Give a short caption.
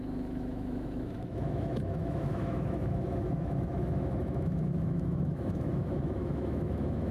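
A car driving, heard from inside the cabin.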